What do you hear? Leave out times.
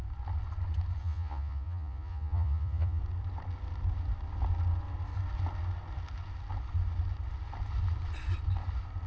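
Inside a car driving in heavy rain: a steady, loud low rumble of road and engine noise, with rain and wipers on the windshield and a faint tick repeating at even intervals.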